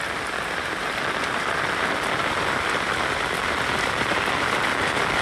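Heavy tropical downpour: a dense, steady hiss of rain pouring onto plants, paving and stone, growing gradually louder.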